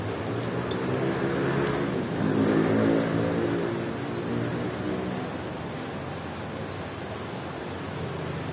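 A motor vehicle passing by: its engine noise swells to a peak about three seconds in, then fades away into steady background noise.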